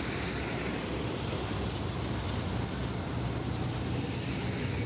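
Yellow Tata heavy dump trucks driving past in a convoy: a steady rumble of diesel engines and tyre noise on the road.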